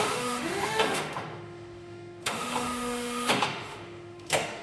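Toyota FB-series battery-electric forklift's hydraulic pump motor whirring in bursts as the forks are worked. The whine rises and falls, with clunks. Two runs of about a second each are followed by a short burst near the end, over a steady faint hum.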